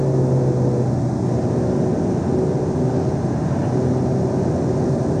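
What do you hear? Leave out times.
Honda Civic Si's four-cylinder engine at high revs under track driving, heard from inside the cabin.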